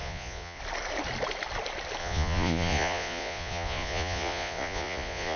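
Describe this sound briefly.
Wind buffeting the microphone in uneven gusts, with small waves lapping on a pebble shore.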